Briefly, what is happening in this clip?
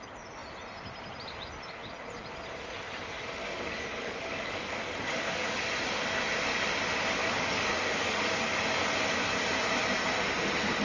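Stadler FLIRT electric multiple units (VR Class Sm5) running on the line.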